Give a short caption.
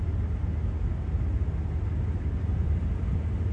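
Steady low rumble of a running car.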